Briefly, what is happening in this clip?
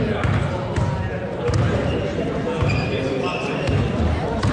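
Several basketballs being dribbled and bounced on a hard sports-hall floor at once, making a steady stream of overlapping, irregular thuds.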